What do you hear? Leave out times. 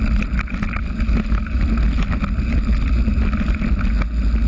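Loud, steady rumble of wind and trail noise on a GoPro mounted on a mountain bike riding fast down a rocky dirt singletrack, with constant small clicks and knocks as the bike jolts over stones.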